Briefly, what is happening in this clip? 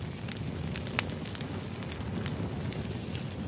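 Wood fire crackling, with irregular sharp pops over a steady hiss of burning.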